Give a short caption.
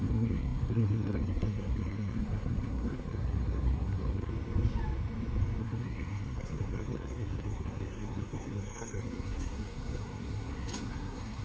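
Tsugaru Railway diesel railcar running along the line, heard from inside the cab.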